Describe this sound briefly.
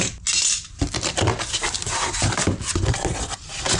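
Cardboard box being opened by hand: the cut packing tape and flaps are pulled apart, with a busy run of cardboard rustling and scraping and sharp clicks.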